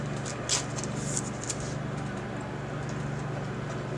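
Thin clear plastic card sleeve crinkling in a few short rustles as a trading card is slipped into it, over a steady low hum.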